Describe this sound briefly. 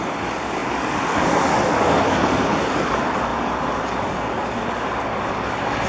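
Taiwan Railways R139 diesel locomotive hauling a train of electric multiple-unit cars approaches and passes.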